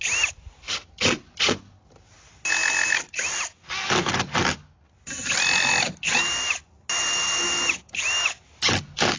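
A cordless drill-driver drives screws in short runs, each roughly half a second to a second long, with a steady motor whine. Quick clusters of sharp clicks sound between the runs.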